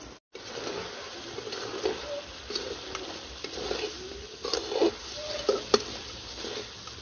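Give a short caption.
Chicken curry sizzling in a metal kadai.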